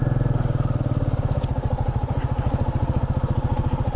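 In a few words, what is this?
motorcycle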